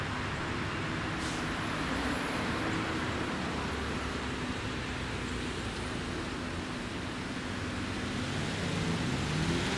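Steady road-traffic noise, cars running past without a break.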